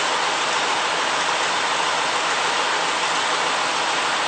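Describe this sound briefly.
A steady rushing hiss at an even level, with a handful of sharp metallic clicks and knocks of hand tools scattered through it.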